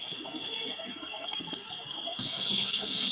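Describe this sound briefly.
Factory machinery running with a steady mechanical rattle and clicking.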